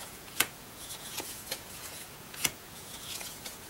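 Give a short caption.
Playing cards from a Hasbro card-game deck being taken off the stack one at a time on a wooden table.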